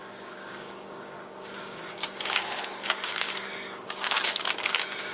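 Rustling and scraping of fuzzy socks being handled and pushed up close to the microphone, starting about two seconds in and coming in quick irregular flurries over a faint steady hum.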